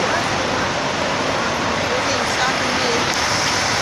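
Steady street traffic noise with coach buses running, and people talking in the background.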